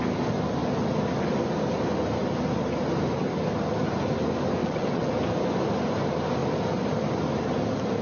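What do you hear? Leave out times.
Bread slices deep-frying in a large kadai of hot oil: a steady sizzle.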